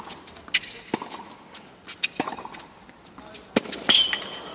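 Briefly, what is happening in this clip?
Tennis rally on a hard court: sharp racket strikes and ball bounces.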